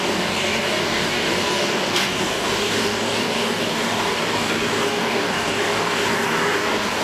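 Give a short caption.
A truck engine running steadily at idle, with people talking around it.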